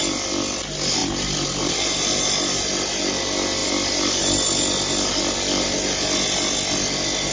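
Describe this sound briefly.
Bench grinder running steadily while a steel scissor blade is held against its spinning abrasive wheel, with a grinding hiss that swells and fades as the blade is pressed and moved across the wheel.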